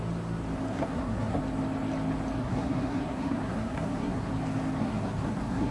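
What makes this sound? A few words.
engine hum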